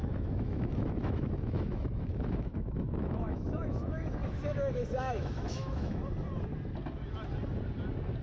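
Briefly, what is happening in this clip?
Roller coaster ride heard from the moving car: loud rushing wind buffeting the microphone over the rumble of the train running along the track through the drop. A few short yells from riders rise above it.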